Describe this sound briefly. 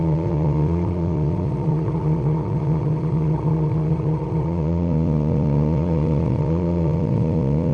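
Boat's outboard motor running steadily at high speed, heard close up, with water rushing past the hull. The engine pitch holds level throughout.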